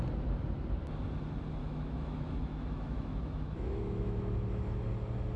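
Jeep Wrangler 392's 6.4-litre V8 engine and road noise while driving: a heavy low rumble that settles into a steady drone about three and a half seconds in.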